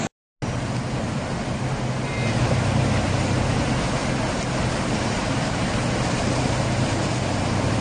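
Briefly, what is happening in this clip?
Floodwater rushing through a wadi: a loud, steady noise of water.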